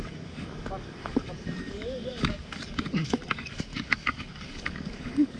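Irregular light clicks and knocks from a person walking while holding a radio transmitter, with faint voices in the background.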